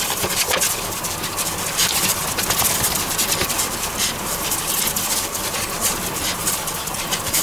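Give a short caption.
Hands pressing and pushing pizza dough out on a floured wooden board: faint soft rubbing and patting.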